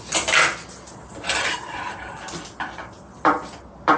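Plastic takeout containers being unpacked: lids and plastic wrap pulled off with crinkling and clattering, in a few short bursts, the loudest about half a second in.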